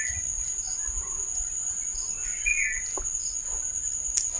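A steady high-pitched whine runs throughout, with faint wet squishes of a hand mixing pointed gourd pieces into thick rice batter in a steel bowl, and one sharp tick near the end.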